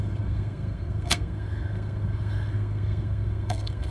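Steady low background hum, with one sharp click about a second in and two quick clicks near the end.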